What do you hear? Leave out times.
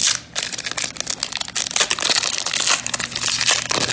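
Shiny wrapper of an Upper Deck hockey card pack being torn open and crinkled by hand: a dense run of crackling rips and crinkles.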